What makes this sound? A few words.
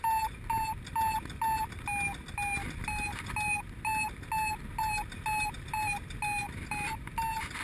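variometer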